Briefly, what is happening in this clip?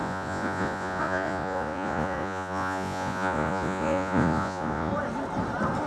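Passenger train running, heard from inside the carriage as a steady rumble, with indistinct voices talking over it.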